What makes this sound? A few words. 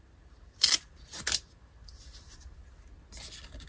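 phone handling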